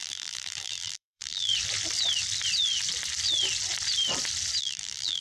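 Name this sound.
frying fish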